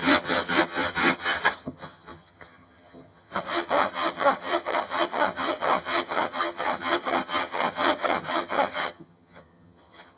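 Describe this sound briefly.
Hand saw cutting through a log of firewood with quick, even back-and-forth strokes.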